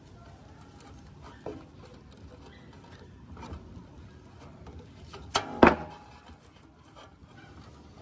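Adjustable wrench clinking and clicking on the nut of a metal tube fitting as it is worked loose, with scattered light clicks and two sharp metallic knocks close together about five and a half seconds in.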